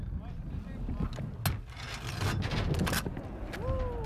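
Small hard wheels rolling over rough asphalt with a steady low rumble, broken by a few sharp clacks around the middle.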